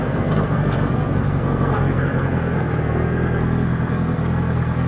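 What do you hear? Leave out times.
Kawasaki Z1000 inline-four motorcycle engine running under way.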